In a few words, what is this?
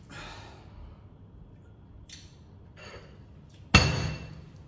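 knock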